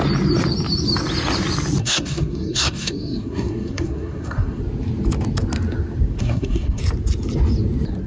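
Small clicks and ticks of a camper door's chrome paddle latch and lock being worked while powdered graphite is puffed into them from a squeeze tube, two sharper clicks about two and two and a half seconds in. A bird chirps briefly just after the second click, over a low outdoor hum.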